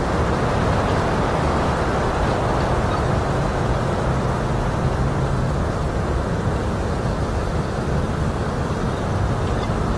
remscheid: johann-sebastian-bach-straße - the city, the country & me: on the rooftop
stormy night, mic on the rooftop
the city, the country & me: march 27, 2014
Remscheid, Germany